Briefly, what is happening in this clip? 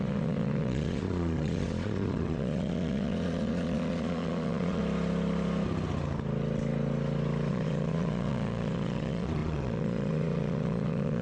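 John Deere D125 riding mower's V-twin engine running loud with its muffler removed, straight piped, while the mower is driven.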